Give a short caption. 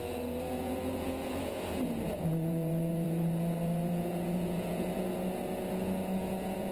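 Race car engine heard from inside the cabin under hard acceleration.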